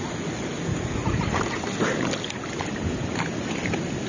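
Water sloshing and swirling close to the microphone as the spearfisher moves through the water, with a few faint clicks.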